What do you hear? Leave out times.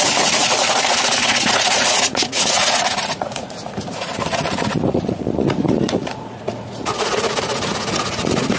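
Hand sanding of a fiberglass fairing with rolled sandpaper: rasping strokes that come in stretches, with short pauses between them.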